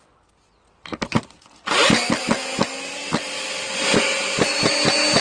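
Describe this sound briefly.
Cordless drill-driver backing out rusted deck screws.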